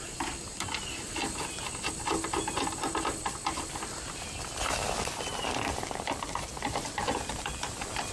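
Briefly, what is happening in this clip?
Scattered, irregular clicks, taps and rustles of hand handling as the camera is picked up and moved close against clothing, over a steady high whine of insects.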